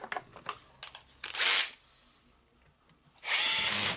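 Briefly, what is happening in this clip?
Cordless drill-driver running in short bursts as it drives screws into a rotary hammer's housing.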